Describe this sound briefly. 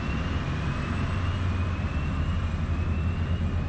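Scania S650 V8 truck engine running steadily under light load, heard from inside the cab while driving slowly.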